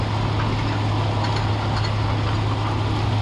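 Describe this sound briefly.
White 4-270 four-wheel-drive tractor's Caterpillar 3208 V8 diesel running steadily under load while pulling a strip-till bar, a constant low hum with no change in engine speed.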